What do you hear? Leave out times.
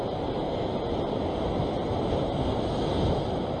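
Ocean surf washing over a rock ledge.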